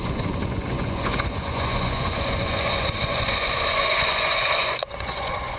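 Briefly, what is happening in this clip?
Steady wind rush and rumble on the microphone with tyre and road noise from a Catrike Musashi recumbent trike rolling along asphalt.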